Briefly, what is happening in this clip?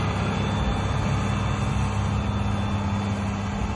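New Holland 8340 tractor's six-cylinder turbocharged diesel running steadily as the tractor drives over loose soil with its rear implement. It grows fainter as it moves away.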